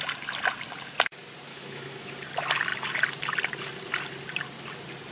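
Shallow muddy water splashing and sloshing in short, irregular bursts as hands grope through it, with a brief break about a second in. A faint steady low hum runs underneath.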